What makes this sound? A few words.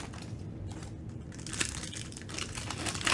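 card pack wrapper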